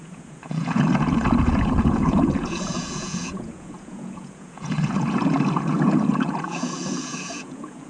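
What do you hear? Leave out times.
Scuba diver breathing through a regulator underwater.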